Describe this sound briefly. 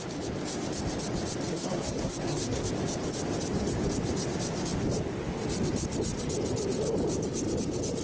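Raw potato being grated on a handheld grater, a plastic frame with a metal grating blade.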